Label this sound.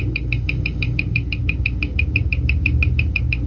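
watch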